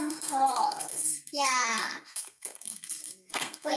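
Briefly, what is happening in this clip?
Young girls' voices talking and exclaiming, with a few short clicks and rustles of hands working slime in plastic trays in the gaps.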